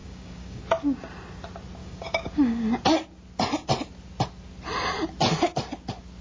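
An elderly sick woman coughing in several hoarse fits, with strained groans between them, over a steady low hum.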